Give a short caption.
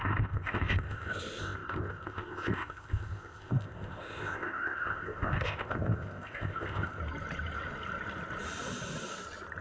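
Scuba regulator breathing heard underwater.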